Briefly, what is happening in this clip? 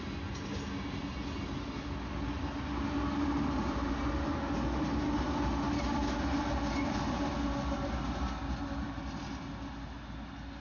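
Freight train of tank cars rolling past with steady rumble and wheel clatter.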